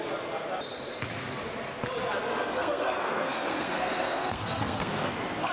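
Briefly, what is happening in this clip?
Futsal being played on a hard sports-hall floor.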